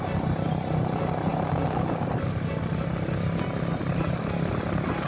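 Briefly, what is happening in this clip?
A vehicle's engine running steadily while on the move.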